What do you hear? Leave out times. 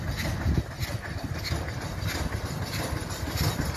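Polish steam locomotive approaching.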